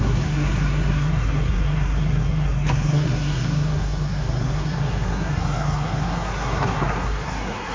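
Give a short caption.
Power-folding door mirror motors of a Volvo V40 whining, heard from inside the cabin.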